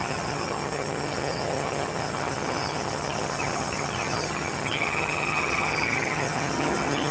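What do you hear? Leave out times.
Steady high-pitched chorus of cicadas buzzing without a break.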